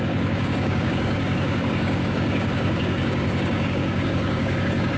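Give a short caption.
Chinese-made 2105A two-cylinder diesel engine (the "Dong-Dong", rated 28 HP at 1500 rpm) running steadily under load as it drives a rice huller being fed with paddy, the engine and milling machinery making one loud, unchanging drone.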